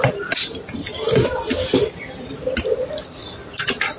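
Close-miked wet eating sounds of rice and mutton curry eaten by hand: a string of short lip smacks and chewing clicks, the sharpest about half a second in, with sticky squishes of fingers mixing rice in the curry near the end.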